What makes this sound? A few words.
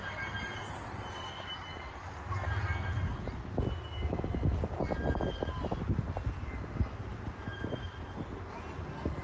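wind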